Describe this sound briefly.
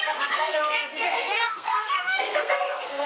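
A group of excited children's voices, many at once, with high-pitched shouts and squeals.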